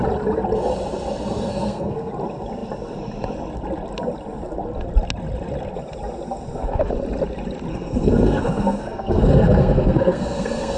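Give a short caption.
Scuba regulator breathing heard underwater.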